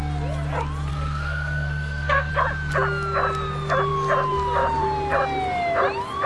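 A siren wailing, its pitch slowly rising, then sinking over about three seconds, and climbing again near the end. Dogs bark about three times a second through the middle, over a steady low hum.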